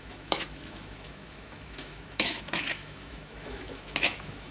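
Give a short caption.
A spoon stirring dry flour in a metal bowl: irregular clinks and scrapes of metal on metal.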